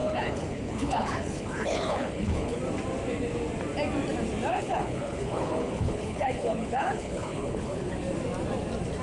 Maastricht, Pays-Bas - Local market
On the main square of Maastricht, there's a local market, essentially with food trucks. Discreet people buy meal in a quiet ambiance.
Maastricht, Netherlands